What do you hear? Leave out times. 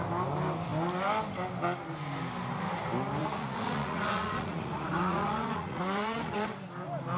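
Several dirt-track race car engines revving hard, their pitch rising and falling and overlapping as the cars race around the circuit.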